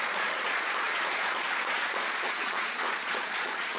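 Audience applauding: a steady, dense round of many hands clapping to welcome a speaker.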